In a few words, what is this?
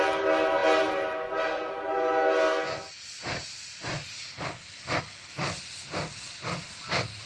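steam locomotive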